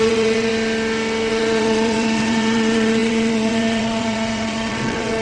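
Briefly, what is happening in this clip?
Hydraulic cardboard baler running.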